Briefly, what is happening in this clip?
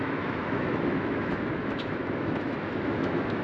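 Steady road traffic noise heard from a bicycle riding beside a busy city street.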